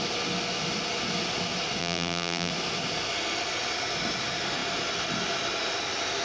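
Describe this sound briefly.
CNC router spindle running at speed while its small end mill cuts paw-print shapes out of a sheet of board, a steady high hiss and whine throughout.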